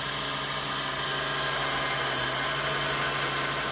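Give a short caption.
Belt grinder running steadily while the steel edge of a knife blank cut from an old saw blade is ground against the abrasive belt, throwing sparks.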